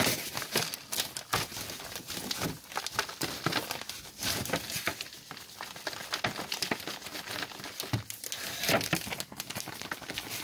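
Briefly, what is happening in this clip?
Paper bag crinkling and rustling as it is held open while powdered sugar is poured in.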